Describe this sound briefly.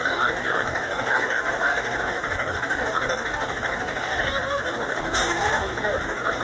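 Mercedes-Benz dump truck's diesel engine idling steadily.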